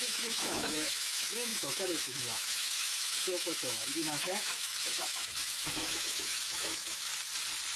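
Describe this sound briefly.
Noodles, cabbage and pork sizzling steadily in a hot frying pan, stirred and tossed with chopsticks.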